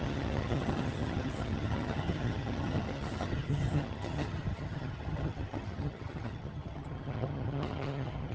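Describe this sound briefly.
R211A subway train starting to move out of the station.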